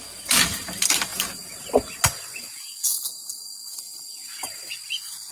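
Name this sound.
bamboo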